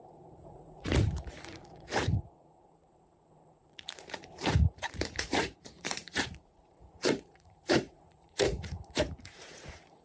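Glossy slime being pressed and stretched by hand, giving irregular sharp pops and crackles as air pockets in it burst.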